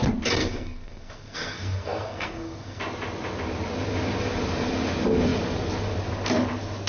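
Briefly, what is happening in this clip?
Passenger elevator in motion.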